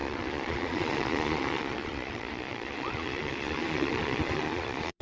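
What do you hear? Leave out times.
Small waves breaking and washing up on a sandy beach.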